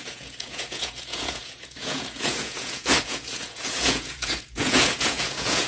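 Plastic bubble wrap crinkling and rustling as it is handled and pulled off a steel phone-mount arm. The crackling is irregular, with a few louder crackles in the middle.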